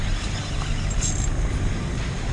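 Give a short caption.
Steady low rumble of wind buffeting the ice-fishing shelter and the microphone, with a few light, sharp ticks from the rod and gear being handled.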